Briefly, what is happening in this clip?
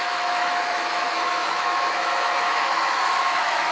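HO-scale F40PH-2D model locomotive's ESU LokSound decoder playing its diesel prime-mover sound through the model's small speaker, running steadily with a high steady hum, as the model train rolls along the track.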